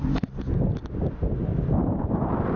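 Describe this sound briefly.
Road and wind noise inside a moving car, a steady low rumble.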